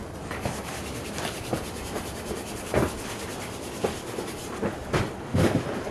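Irregular scuffs, rustles and knocks of people moving about and handling gear at the foot of a boulder, over a steady hiss, with two louder thumps near the end.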